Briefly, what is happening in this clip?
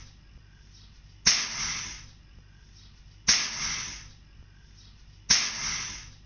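Refrigerator tubing being flushed with petrol.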